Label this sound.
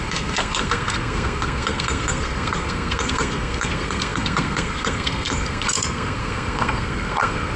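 hand tools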